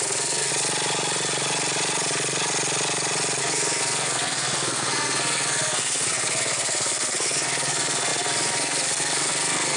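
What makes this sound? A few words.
motorcycle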